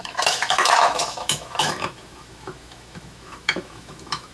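Clicks and light clatter of plastic measuring cups and a utensil knocking against a glass jam jar as jam is dug out, busiest in the first two seconds and sparser after.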